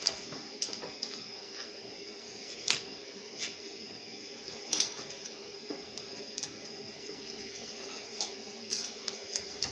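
A pizza cutter wheel rolling across a plastic cutting board, with scattered light clicks and taps as it cuts and bumps the board, over a steady background hum.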